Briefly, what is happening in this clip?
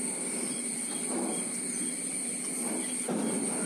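Steady high-pitched insect buzzing.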